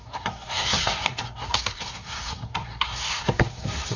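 Sheets of cardstock sliding and rubbing against each other as they are spread out by hand, with a few light taps.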